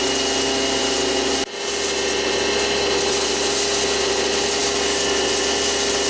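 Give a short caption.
Maize grinding mill running steadily.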